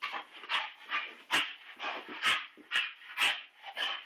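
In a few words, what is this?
dog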